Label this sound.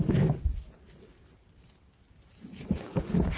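digging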